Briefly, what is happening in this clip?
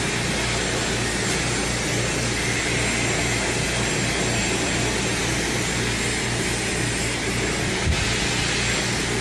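Dyson hair dryer running steadily, an even rush of blowing air.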